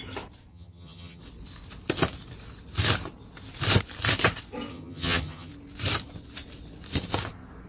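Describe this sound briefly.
Large kitchen knife chopping chamnamul leaves on a stainless steel cutting board.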